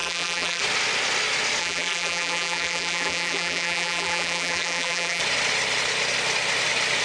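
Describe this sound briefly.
Turbo swing-blade sawmill running, its engine driving the circular saw blade at a steady, unchanging pitch.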